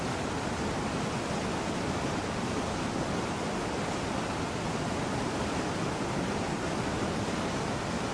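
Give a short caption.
Mountain stream cascading over boulders in a small waterfall: a steady, even rush of water.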